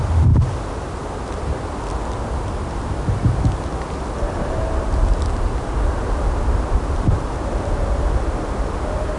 Lithuania, Utena, pine-tree speaks
pine-tree speaks and moans in a small wind
7 February, 13:30